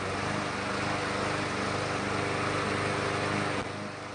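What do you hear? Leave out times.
A walk-behind lawn mower's small engine catches on the pull-start and runs steadily, showing that the newly replaced carburetor works.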